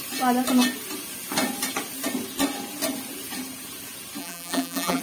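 Sliced onions sizzling as they fry in ghee and oil in an aluminium pressure cooker, while a metal spoon stirs them, knocking and scraping against the pot at irregular intervals. The onions are being sautéed until golden brown.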